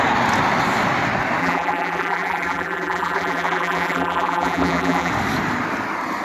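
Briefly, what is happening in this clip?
Road traffic noise.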